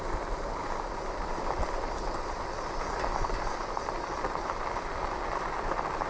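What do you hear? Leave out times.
E-bike tyres rolling and crunching over a gravel road: a steady rough noise over a low rumble, with many small clicks and rattles.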